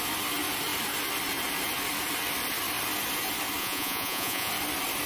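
Band sawmill running steadily, its blade cutting lengthwise through a teak log.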